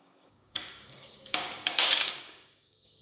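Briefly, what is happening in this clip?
Light scratching as a utility knife works the coaxial cable's foil shield.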